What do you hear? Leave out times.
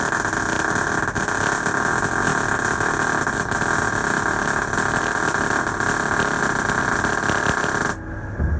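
MIG welding arc from an Uptime MIG160 inverter welder running 0.8 mm solid wire under argon/CO2 gas on mild steel.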